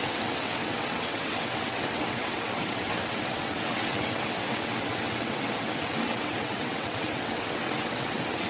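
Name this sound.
ambient noise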